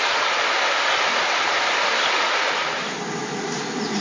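Steady rushing noise with almost no low rumble, easing slightly about three seconds in.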